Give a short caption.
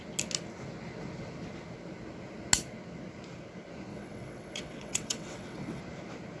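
Single-action .45 Long Colt revolver handled with the hammer back, its cylinder turned by hand.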